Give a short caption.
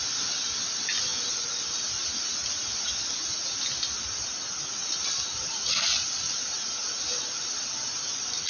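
Steady high-pitched chirring of insects in a tropical field.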